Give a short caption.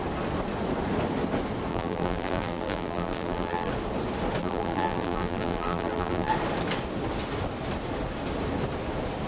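Peter Witt streetcar running along the track, heard from inside the motorman's cab: a steady rumble of wheels and motors with scattered clicks.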